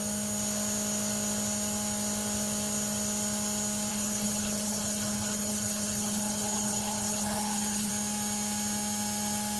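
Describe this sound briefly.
Home-made CNC router's 2.2 kW water-cooled spindle running at a steady pitch with a high whine, its 5 mm four-flute carbide end mill milling 5 mm aluminium plate in shallow passes.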